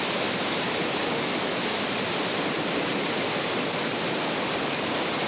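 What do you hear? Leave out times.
Whitewater rapids on a creek in high water, a steady rushing with no breaks or changes.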